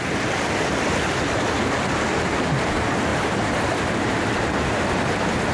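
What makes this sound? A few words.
stream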